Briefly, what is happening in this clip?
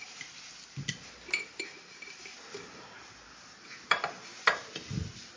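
Light clinks and taps of kitchen dishes and utensils being handled, a few sharp ones in two clusters with a couple of soft thumps among them.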